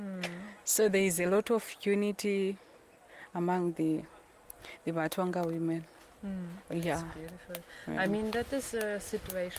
Office of Basilwizi Trust, Binga, Zimbabwe - Abbigal tells about BaTonga women...
We are sitting with Abbigal Muleya outside Basilwizi Trust’s Office in Binga, some voices from people working inside, and a herd of cows passing… the midday breeze is a pleasant cooling, unfortunately though it occasionally catches the mic…
Abbigal describes for listeners the spirit of unity and the concept of team-working among the BaTonga women she is working with, be it in pursuing traditional women’s craft like basket-weaving, or recently in an all-women fishery project. Abbigal is one of the founder members of ZUBO Trust, an organization aiming to enable women to realize, enhance and maximize their social, economic and political potential as citizens of Zimbabwe.